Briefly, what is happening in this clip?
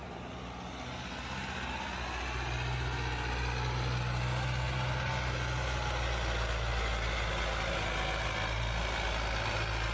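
Mahindra Arjun Novo 605 57 hp turbo-diesel tractor engine with a modified diesel pump, working steadily under load as it pulls a tine cultivator through the soil.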